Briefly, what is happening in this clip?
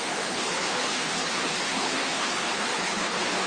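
Marx tinplate toy trains running on metal track: a steady rumble and rattle of wheels and motors.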